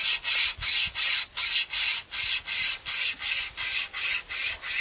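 Hand-pulled toothed cable saw (a pocket "finger chainsaw") cutting through a tree branch, worked back and forth in quick, even strokes, about four a second, each stroke a scratchy rasp of teeth on wood.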